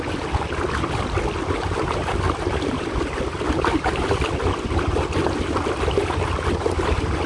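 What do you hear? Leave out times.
Water splashing and lapping steadily against the hull of a small electric motorboat cruising slowly across choppy water.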